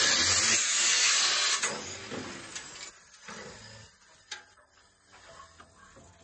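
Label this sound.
angle grinder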